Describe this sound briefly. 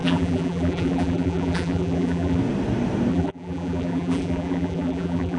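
Steady hum and air noise of running lab equipment around a scanning electron microscope.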